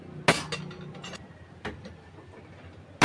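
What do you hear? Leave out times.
Sharp metal knocks and clinks from tools striking a small sheet-metal burner while holes are made in it: four separate strikes.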